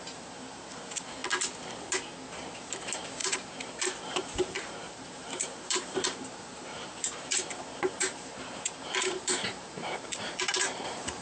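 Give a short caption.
Irregular small clicks and ticks, some in quick pairs, of a metal Allen key being seated in hex socket screws and turned against their washers, the screws on a mounting plate tightened a little at a time in turn.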